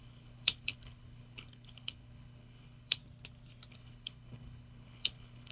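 A few small, scattered clicks as the paintball marker's trigger and grip frame are handled, the sharpest about half a second in, over a faint steady low hum.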